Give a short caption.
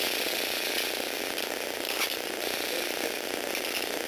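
Small electric motor and plastic gears of a Lego Technic toy car whirring steadily as it drives, with irregular sharp clicks from the gearing.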